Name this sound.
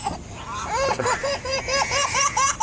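baby laughter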